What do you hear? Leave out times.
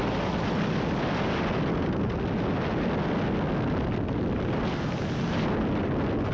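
Freefall wind buffeting an action camera's microphone during a skydive: a loud, steady rush with a deep rumble underneath and hiss on top.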